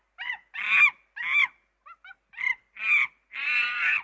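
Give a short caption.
Chimpanzee calling.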